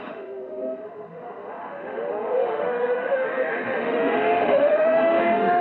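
Sports prototype race car engine accelerating hard up a hill climb toward the listener. It is fainter at first, then grows steadily louder with its pitch climbing, and the note breaks briefly twice about three and a half to four and a half seconds in.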